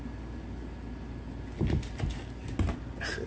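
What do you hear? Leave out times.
A low steady hum.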